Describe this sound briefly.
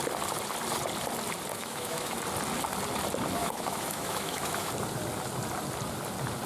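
Whole catfish deep-frying in a wok of hot cooking oil: steady sizzling with many small crackling pops scattered through it.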